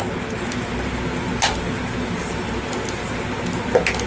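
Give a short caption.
A spatula working wet epoxy resin in a plastic mold, giving a few sharp clicks and taps.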